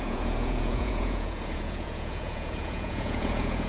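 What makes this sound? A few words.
tractor engine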